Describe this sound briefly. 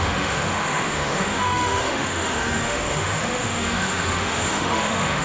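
Steady rushing background noise, like distant road traffic.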